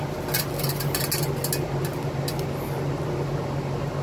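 Short clicks and rustles of gloved hands handling a new brake wheel cylinder and a shop rag, bunched between about half a second and two seconds in, with one more click a little later. A steady low mechanical hum runs underneath throughout.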